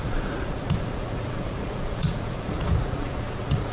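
A few sharp computer mouse clicks, about four, spaced irregularly a second or so apart, at a low level.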